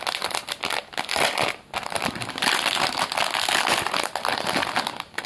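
Clear cellophane sleeve crinkling in spells as it is handled and a small folded paper booklet is worked out of it.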